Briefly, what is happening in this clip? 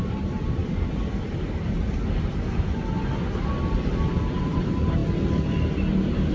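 KRL Commuter Line electric train rolling into the station along a curve: a steady rumble of wheels on rail that grows slightly louder as it comes past, with a faint high tone coming and going over it.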